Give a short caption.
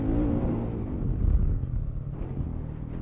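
Honda CRF450R's single-cylinder four-stroke engine, heard from on the bike, revving up and falling back again and again as the rider opens and closes the throttle around the track, with several louder swells of revs.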